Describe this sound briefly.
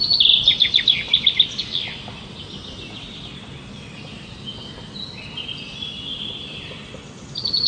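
A songbird singing.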